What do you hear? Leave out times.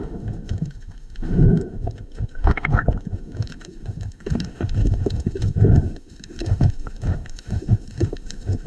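Water sloshing and gurgling around an action camera moving at and below the sea surface, with irregular knocks.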